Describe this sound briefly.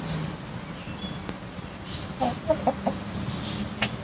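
Domestic hens clucking faintly while feeding.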